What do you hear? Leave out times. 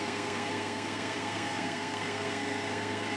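Honda 15 HP four-stroke outboard motor running steadily on a test stand, an even engine note with constant whining tones above it.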